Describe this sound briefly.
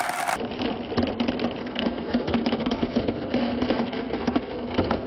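Glass marbles rolling around the inside of a large plastic funnel bowl: a steady, rattling whirr with constant small clicks as the marbles knock together.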